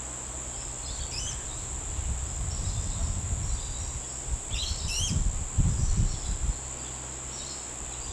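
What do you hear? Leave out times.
Forest ambience: a steady high insect drone, with short bird chirps a few times.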